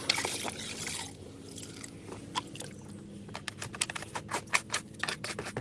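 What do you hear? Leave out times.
Brush scrubbing wet plastic interior trim around a minivan's door sill and seat base, in rapid back-and-forth strokes that come louder in spells.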